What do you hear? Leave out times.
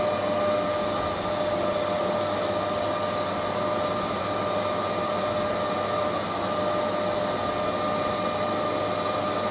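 Vax upright carpet cleaner running continuously with a steady motor whine.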